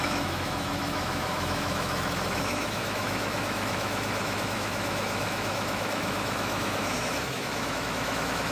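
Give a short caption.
Large diesel engine idling steadily, heard up close at the open engine bay.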